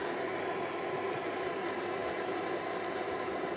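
Handheld gas torch burning with a steady hiss while heating a metal rod for bending.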